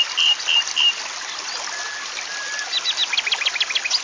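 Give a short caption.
Forest ambience: birds chirping in short repeated calls and quick trills, scattered throughout, over a steady hiss.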